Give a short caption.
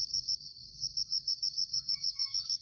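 Shrill insect chorus: a high, steady trill pulsing rapidly, dipping briefly now and then. Short bird chirps are scattered through it.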